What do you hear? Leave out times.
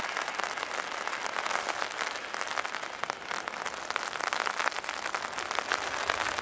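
Heavy rain, a steady dense patter of drops close to the microphone.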